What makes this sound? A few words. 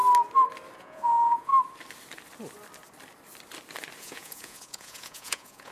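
whistling, paper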